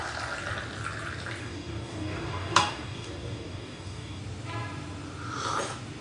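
Brewed coffee poured from a glass V60 server into a small glass cup, a thin trickle of liquid over the first second or two. Just under three seconds in comes a single sharp knock as the glass server is set down.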